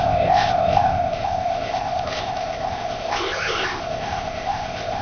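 Emergency vehicle siren sounding a fast repeating falling tone, about two sweeps a second, over a steady noisy background. A brief higher warbling tone joins it about three and a half seconds in.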